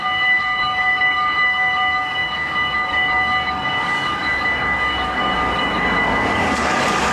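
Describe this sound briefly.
Automatic level-crossing warning bells ringing in a steady, continuous tone while the half-barriers lower, warning that a train is approaching.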